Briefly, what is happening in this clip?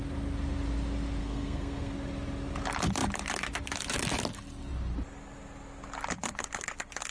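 Car engine running at low speed as its tyre rolls over a plastic action figure and a plastic toy car, with three spells of sharp cracking and crunching as the plastic breaks.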